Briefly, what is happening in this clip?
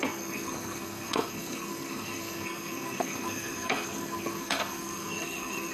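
Leatherman Skeletool multi-tools being handled.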